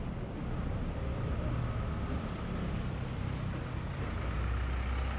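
City street traffic on a wet road: car and truck engines running close by in a steady low rumble.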